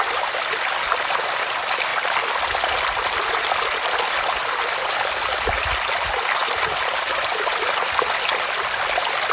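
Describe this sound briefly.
Shallow stream running over small stones and pebbles: a steady, even rush and babble of water with no breaks.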